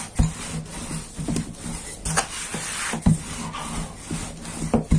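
Wooden rolling pin rolling dough out thin on a wooden board: soft rubbing with a few irregular light knocks of wood on wood.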